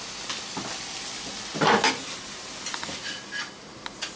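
Chicken frying in a pan on a gas stove, sizzling steadily. A brief loud clatter about two seconds in, and a few light clicks later on.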